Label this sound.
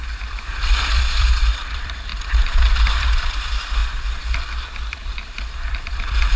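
skis on snow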